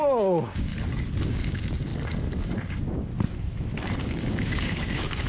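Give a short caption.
Steady rush of wind on a chest-mounted action camera and ski-bike skis sliding over snow on a downhill run. It is broken by a few short wordless vocal whoops.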